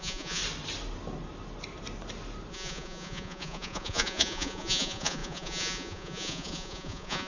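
Short, irregular scraping strokes of a hand blade scraping old cloth remnants and glue off the wooden cushion rail of a snooker table.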